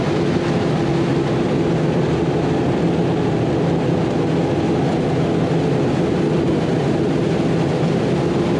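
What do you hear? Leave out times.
Claas Jaguar forage harvester chopping corn silage with a JCB Fastrac tractor running alongside: a constant machine hum with several steady tones and no change in pace.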